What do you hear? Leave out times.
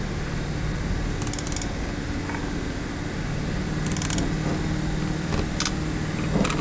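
A few faint computer-mouse clicks, spread out in small clusters, over a steady low hum.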